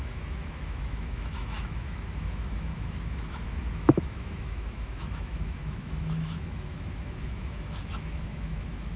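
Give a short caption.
A kitchen knife slicing through a rolled stack of thin yufka dough sheets on a wooden cutting board: faint, irregular papery cutting strokes.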